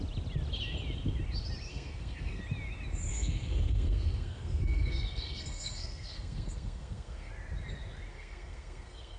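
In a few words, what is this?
birds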